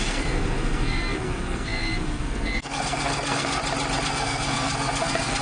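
BMW M52TU inline-six starting and running, heard first from inside the cabin with a few short dashboard beeps, then from the engine bay at idle with an even pulsing about halfway through. The engine is running rough with a leftover noise, which the owner later traces to a loose spark plug in cylinder five leaking compression, while cylinder two is not firing.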